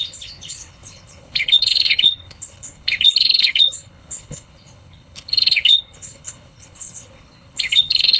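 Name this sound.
songbird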